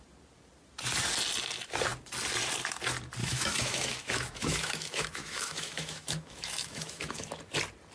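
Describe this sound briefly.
Hands squishing, pressing and pinching slime, making dense crackling and popping clicks in bursts.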